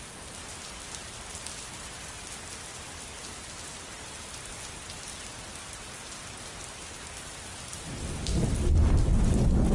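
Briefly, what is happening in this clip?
Steady rain falling.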